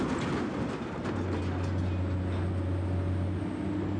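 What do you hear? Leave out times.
Hydraulic demolition excavator running under load while its shear crushes and tears a steel skip container, with repeated cracking, crunching and clattering of metal and rubble over the engine's steady hum.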